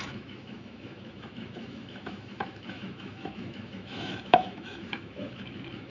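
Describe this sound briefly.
Light taps and clicks of a slab of white chocolate compound being handled and set down on a board.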